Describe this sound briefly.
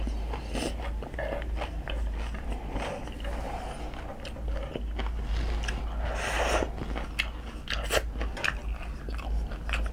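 Hard-shell tacos being bitten and chewed: many short, sharp crunches of the fried shell with chewing in between, over a steady low hum.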